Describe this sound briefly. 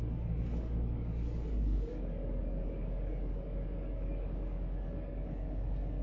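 Scania P280 truck's biogas engine running under way, heard from inside the cab as a steady deep rumble mixed with road noise.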